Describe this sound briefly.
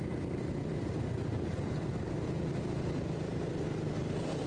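A motorcycle engine running steadily while it is ridden, heard from the saddle, with other street traffic around it.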